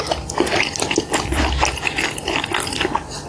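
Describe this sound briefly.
A person eating instant noodles close to the microphone.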